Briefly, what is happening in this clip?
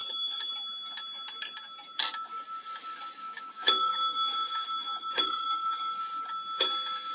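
Warmink Wuba Dutch wall clock ticking faintly, its pendulum swinging. As its minute hand is turned by hand, the striking train sets off.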